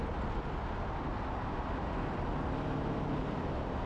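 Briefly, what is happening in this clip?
Kawasaki Vulcan S 650's parallel-twin engine running while under way, under a heavy rush of wind on the microphone.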